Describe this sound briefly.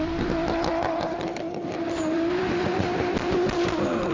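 Toyota Supra drift car's engine revving hard, its pitch climbing and falling over and over with throttle stabs and gear changes.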